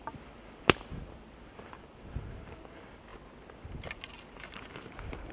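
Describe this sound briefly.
Walking through forest undergrowth: footsteps and rustling on the forest floor.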